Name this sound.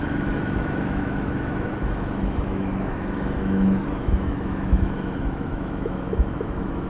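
model aircraft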